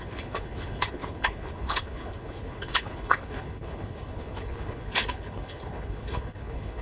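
Two people eating grilled pork belly and squid by hand: faint chewing with irregular, scattered clicks of lip smacks and mouth sounds.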